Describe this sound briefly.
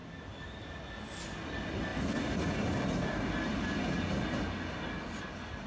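GBRf Class 66 diesel locomotive 66780, an EMD two-stroke V12, approaching and passing over the level crossing.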